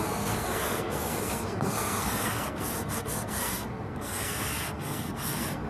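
Fine-grit sanding pad rubbed back and forth by hand over the painted steel body of a Yoder YS640 pellet grill: a steady scratchy rasp with brief breaks as each stroke turns. The paint is being lightly scuffed so touch-up paint can grab. A single sharp tick comes a little under two seconds in.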